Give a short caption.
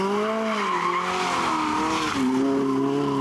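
Ferrari 458 Italia's naturally aspirated V8 idling as the sound fades in.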